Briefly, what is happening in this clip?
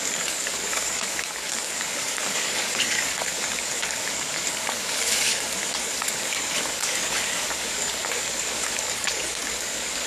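River fish deep-frying in hot oil: a steady sizzle dotted with frequent sharp pops and crackles as the fish fry until crisp.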